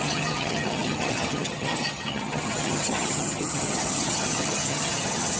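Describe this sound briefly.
Large wheel loader's diesel engine running hard while it works in a quarry, a steady heavy machine noise.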